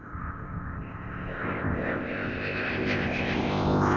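Roar of a jet airplane swelling steadily louder from silence, with a faint high whine held through the middle.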